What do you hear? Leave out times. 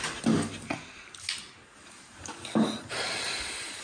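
A child puffing and panting.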